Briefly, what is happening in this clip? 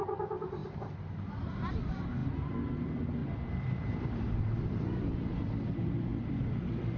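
A slow procession of pickup trucks and a Jeep driving past, their engines running steadily at low speed, with voices calling out over them.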